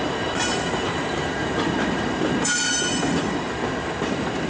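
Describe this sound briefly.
Union Pacific freight train rolling slowly through a rail yard, its wheels squealing on the curving track in repeated short high-pitched squeals over the steady rumble of the diesel locomotives and cars.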